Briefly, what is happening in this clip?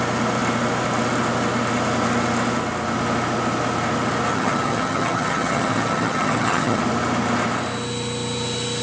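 Workshop machine tools running in turn as holes are drilled in wooden chime parts: a metal lathe spinning with a drill bit fed from its tailstock.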